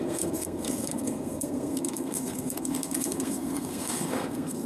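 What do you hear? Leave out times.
Scattered crackling and rubbing clicks, like a handheld device being handled or rubbing against cloth, over a steady low hum.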